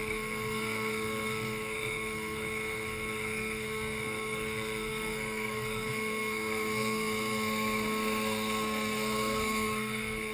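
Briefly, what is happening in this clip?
Outboard motor driving an inflatable boat at steady cruising speed.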